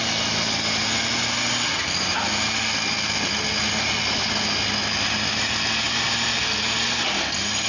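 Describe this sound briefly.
Excavator's diesel engine running steadily at a constant pitch, dropping briefly a few times as the hydraulics take load.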